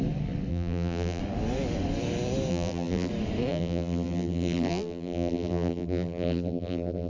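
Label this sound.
motorcycle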